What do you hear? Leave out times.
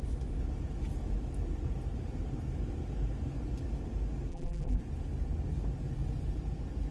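Steady low rumble of a vehicle moving through city traffic, from road and engine noise.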